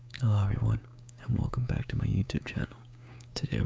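A person speaking in a soft whisper in short phrases, with small clicks between the words and a faint steady low hum underneath.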